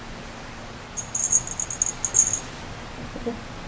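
Feather wand cat toy being waved, giving a quick run of high, thin chirps that starts about a second in and lasts about a second and a half.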